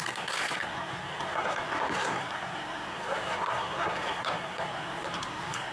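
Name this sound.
plastic bag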